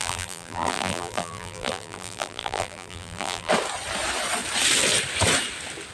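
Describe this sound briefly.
Oil palm fronds rustling and crashing as a long-poled harvesting sickle works in the crown of a tall palm, with scattered sharp knocks.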